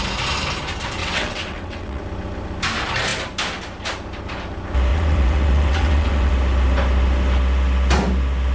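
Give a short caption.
Komatsu excavator's diesel engine idling, with metal chain clanking several times.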